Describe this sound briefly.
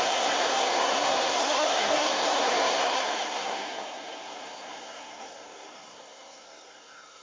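Breathecool II supplied-air respirator's electric blower pumping air through its hose as its speed knob is turned up.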